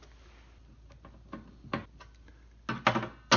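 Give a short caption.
Phillips screwdriver backing screws out of a gas cooktop's sheet-metal rear panel: faint scattered clicks and scrapes, with several sharper metallic knocks.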